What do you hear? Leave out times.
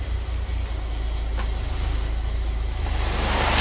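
Truck engine running with a steady low rumble.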